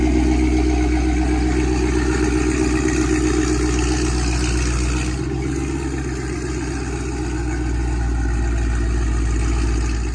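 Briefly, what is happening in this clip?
2018 Dodge Charger Scat Pack's 6.4-litre Hemi V8 running near idle as the car is driven slowly and parked.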